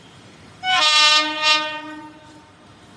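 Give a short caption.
Horn of an approaching WAP-7 electric locomotive.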